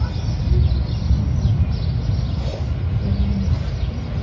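Outdoor city ambience: a low, uneven rumble with faint bird chirps.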